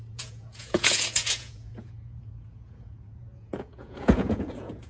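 Two short bursts of scraping and clattering handling noise, about a second and a half each, over a steady low hum.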